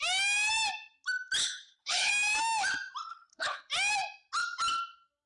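A small dog barking: a run of about eight high-pitched yaps, the first two and the fourth drawn out into long yelping barks, the rest short and sharp.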